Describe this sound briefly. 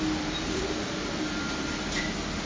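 City bus running, heard from inside the passenger cabin.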